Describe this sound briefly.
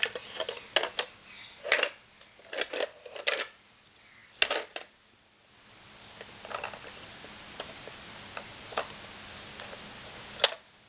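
Small plastic shape blocks clattering as they are dropped into and knocked against a plastic shape-sorter bucket: irregular sharp clicks and knocks, several in quick clusters.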